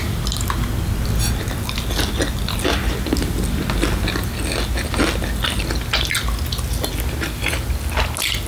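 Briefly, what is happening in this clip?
Close-up eating sounds: chewing and mouth noises as fried instant noodles and rice are eaten, with irregular sharp clicks of a metal fork and spoon against ceramic plates. A steady low hum of an air conditioner runs underneath.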